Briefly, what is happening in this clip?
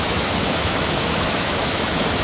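Tall waterfall pouring free over a rock bluff into a plunge pool: a steady rush of falling water.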